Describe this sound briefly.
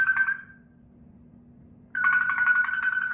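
African grey parrot mimicking a ringing phone.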